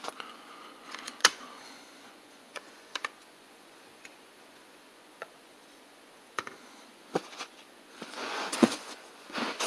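Hands handling die-cast model trucks and their parts: scattered light clicks and taps at irregular spacing, with a couple of seconds of denser rustling and clicking near the end.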